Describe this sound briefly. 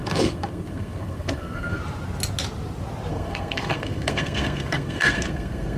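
Small plastic clicks and taps as the battery of a toy remote-control stunt car is pushed into place and its battery cover is worked shut by hand.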